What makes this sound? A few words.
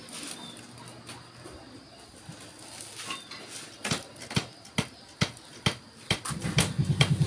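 cotton bow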